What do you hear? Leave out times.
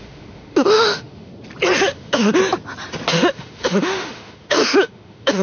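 A young man's voice coughing in a fit.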